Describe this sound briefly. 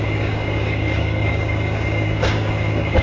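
A steady low electrical hum with a faint high whine over it, broken by a few soft clicks.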